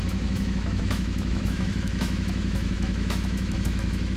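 Adventure motorcycle engine running steadily at low revs on a slow rocky trail, with sharp knocks and clatter about once a second as the bike goes over the stony ground.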